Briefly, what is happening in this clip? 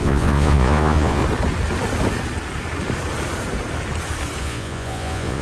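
Wind rushing over the microphone of a moving motorbike, with engine and road-traffic noise underneath.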